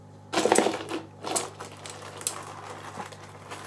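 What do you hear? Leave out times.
Metal tweezers and a Geograpsus crinipes land crab clicking and scraping on coral rubble as the crab grabs the tweezers.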